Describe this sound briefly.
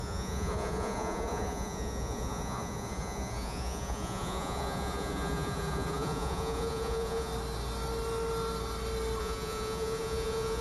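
A 20 kg servo winch, run through a 10 A ESC on a 3S LiPo, whines steadily as it reels in its line and hoists an RC truck.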